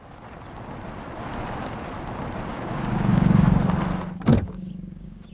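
An SUV driving up and coming to a stop, its tyre and engine noise swelling to a peak and then dying away, followed by one sharp knock about four seconds in as its door is opened.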